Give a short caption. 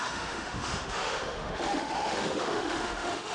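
Traxxas UDR 6S brushless electric RC truck driving on asphalt: its motor and tyres on the pavement, getting louder and quieter as it speeds up and slows while driving about.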